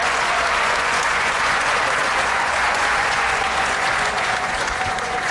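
Large arena audience applauding, the applause slowly dying away.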